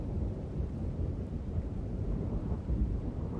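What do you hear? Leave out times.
Thunder rolling and rumbling in several long swells over steady rain.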